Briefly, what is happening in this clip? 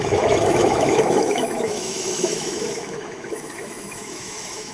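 Scuba diver breathing through a regulator: short hissing inhales alternate with longer bursts of exhaled bubbles, about four breaths in a slow, even rhythm.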